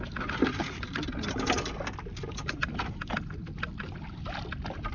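Water splashing and sloshing against a small boat's hull as a landing net is worked through the water around a hooked fish, with irregular sharp splashes, the strongest about a half and one and a half seconds in, over a low steady rumble.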